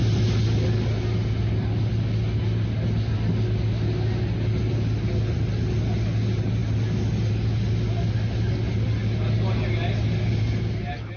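A tour boat's engine running steadily under way, a low drone with the rush of water and hull noise, heard from inside the cabin. It cuts off suddenly just before the end.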